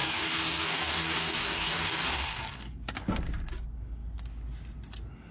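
Cordless ratchet whirring for about two and a half seconds as it spins out a rear brake caliper bolt, then a single sharp metallic knock about a second later.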